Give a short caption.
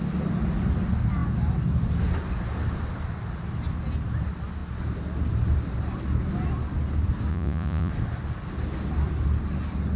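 Wind buffeting the camera's microphone: a loud, gusting low rumble that rises and falls throughout, with voices of people nearby underneath.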